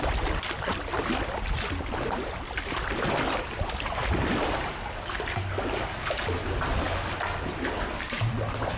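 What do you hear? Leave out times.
Kayak paddle strokes dipping and splashing in the water, with water sloshing and gurgling along the hull.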